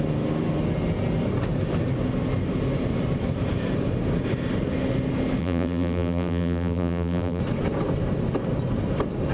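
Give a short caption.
Rally car engine heard from inside the cabin, its pitch repeatedly rising and falling as the car accelerates and changes gear along a gravel road, over steady road and tyre noise.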